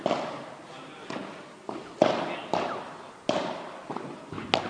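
Padel ball being struck back and forth in a rally: about seven sharp pops from paddle hits and bounces off the court and walls, spaced irregularly. Each pop is followed by a short echoing decay.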